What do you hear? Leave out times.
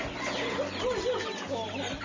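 A basketful of young cockerels crammed into a woven bamboo carrier, clucking and squawking in many short, overlapping calls.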